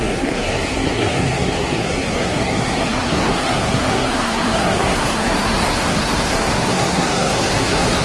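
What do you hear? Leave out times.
Shallow mountain river rushing over boulders and stones in small rapids: a steady, even rush of water.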